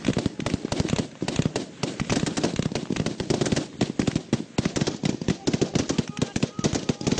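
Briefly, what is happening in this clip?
Sustained automatic fire from a belt-fed machine gun.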